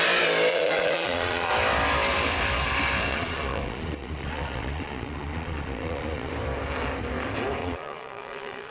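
Grand Prix class racing hydroplane engine running flat out. It starts as a high engine whine, becomes a deep, heavy rumble from about a second in, and turns quieter and more distant about eight seconds in.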